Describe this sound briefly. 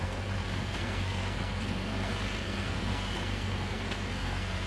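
A vehicle's engine running steadily with road and wind noise as it drives along, a constant low hum under an even rushing.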